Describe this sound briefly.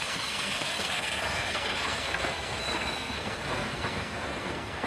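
NZR JA class 4-8-2 steam locomotive and its passenger carriages rolling past close by, wheels clicking over the rail joints with a thin high squeal.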